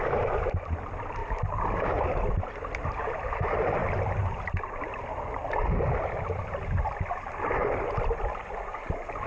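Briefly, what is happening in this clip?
Sea water heard underwater.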